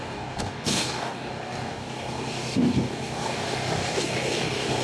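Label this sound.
tractor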